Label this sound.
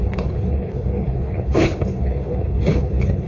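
throat clearing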